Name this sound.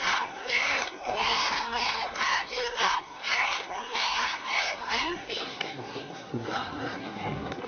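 crowd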